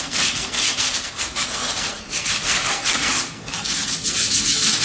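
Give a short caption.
Sandpaper rubbed by hand over a dried cement flower pot, in quick scratchy back-and-forth strokes that smooth its rough surface before painting. The strokes ease off briefly now and then.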